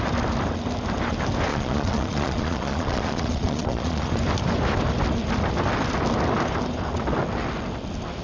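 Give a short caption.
Wind buffeting a bike-mounted camera's microphone, with tyre and frame rattle from riding on a paved path.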